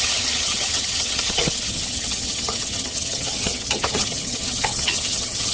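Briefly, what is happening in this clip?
Pork belly strips sizzling as they fry in oil in a nonstick wok, with light clicks of a wooden spatula stirring them against the pan.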